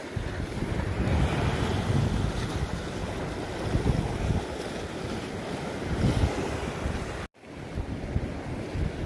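Sea waves washing and breaking against volcanic rocks, with wind buffeting the microphone in gusts. About seven seconds in, the sound cuts out for an instant, then the surf and wind resume.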